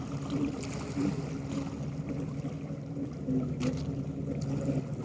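A steady low engine hum, with faint water washing against the rocks.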